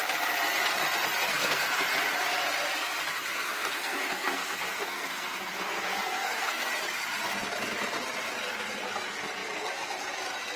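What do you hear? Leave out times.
A 1976 Airfix Railway System OO-gauge Great Western prairie tank model locomotive running along the track pulling two coaches.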